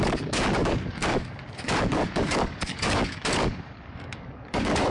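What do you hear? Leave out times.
Fireworks display heard at close range: a dense, continuous barrage of rapid bangs from shells and mines going off one after another, with only brief gaps.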